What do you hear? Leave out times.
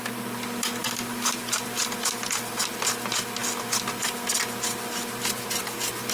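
Small screwdriver turning the keyboard screws into the underside of an HP EliteBook 8770w laptop.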